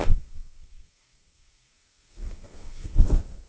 Blanket noises d7s(2)
Heavy Blanket getting Moved Around
Blanket, Heavy, Large